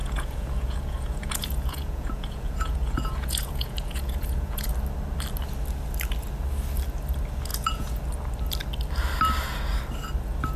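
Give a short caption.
A person chewing mouthfuls of Indomie instant noodles, with many small scattered clicks and smacks, over a steady low hum.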